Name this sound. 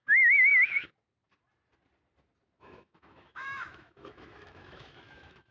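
whistle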